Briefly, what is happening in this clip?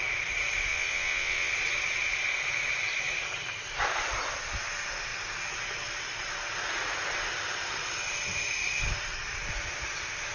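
A garden hose's shower-spray nozzle spraying water onto leafy plants.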